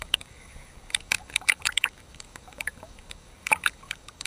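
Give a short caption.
Water splashing and lapping against a camera housing at the waterline as a snorkeler swims at the surface, in irregular clusters of sharp splashes.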